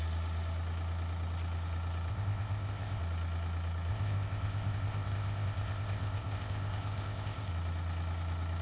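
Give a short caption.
John Deere utility tractor's diesel engine running steadily at idle.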